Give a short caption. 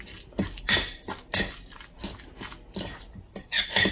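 A metal fork clinking and scraping against a ceramic bowl as guacamole is mashed and stirred, in irregular taps with a few louder clinks.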